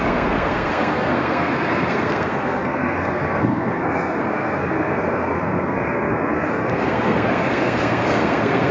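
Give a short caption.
Steady, even roar of city street traffic noise.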